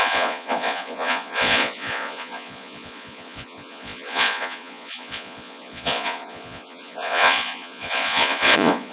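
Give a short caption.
Stiff plastic cut from a bleach bottle crackling and rustling as it is handled and flexed, in irregular bursts.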